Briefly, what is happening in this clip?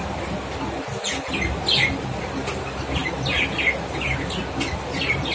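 Budgerigars chirping to each other in short, quick, high calls that come in clusters with brief pauses, over a faint low hum.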